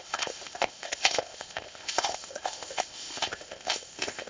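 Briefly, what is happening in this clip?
Bernese mountain dog chewing and gnawing, heard close up.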